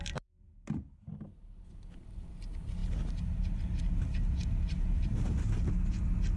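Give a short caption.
Ratchet clicking in quick, even strokes as it loosens a 10 mm bolt with a deep socket.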